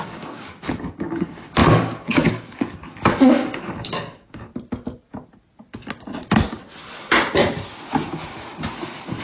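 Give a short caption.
Cardboard toy box being handled on a wooden table: rustling, tapping and scraping as the box is opened and the inner cardboard tray slides out.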